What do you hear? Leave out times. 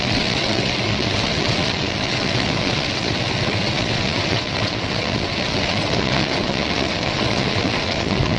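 Heavy rain pelting the car's roof and windshield, heard from inside the cabin: a dense, steady hiss.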